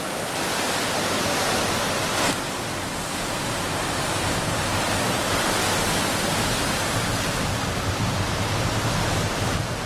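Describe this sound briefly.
Steady rushing roar of large breaking ocean surf mixed with wind, swelling and easing slowly.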